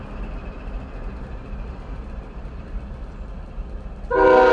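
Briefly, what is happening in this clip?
Norfolk Southern intermodal train rolling past with a steady rumble of wheels and trailers on flatcars.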